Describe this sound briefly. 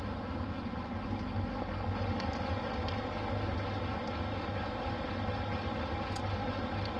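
Nissan Diesel city bus's diesel engine idling steadily.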